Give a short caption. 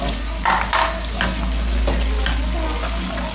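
A plastic spoon stirring diced pork, potato and carrot in a frying pan, with scattered clicks and knocks of the spoon against the pan over the sizzle of frying.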